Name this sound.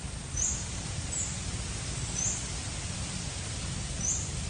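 bird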